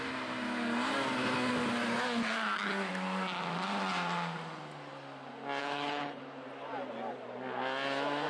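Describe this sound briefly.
Small hatchback race cars running an autoslalom, their engines revving up and dropping back over and over as they brake and accelerate between the cones. Tyres squeal at times.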